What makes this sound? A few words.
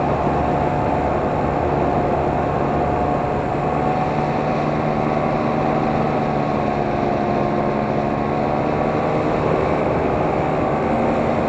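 drone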